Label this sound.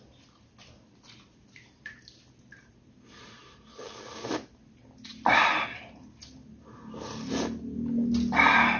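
slurping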